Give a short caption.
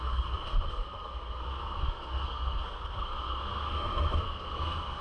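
Suzuki LT80 ATV's small two-stroke single-cylinder engine running steadily, with low buffeting on the microphone underneath.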